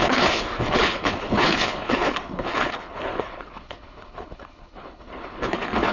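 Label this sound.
clicks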